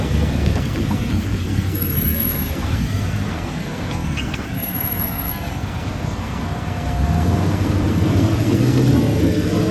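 Freight train's boxcars rolling away over the rails with a steady low rumble and a few faint clicks. About two-thirds of the way through, a louder motor-vehicle engine hum with steady low tones comes in and grows.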